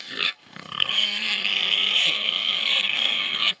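Idaho Pasture Pig sow squealing in one long, loud, high call of nearly three seconds, after a brief shorter call at the start: a sow protesting in a squabble over food.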